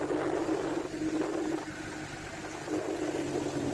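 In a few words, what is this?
car engine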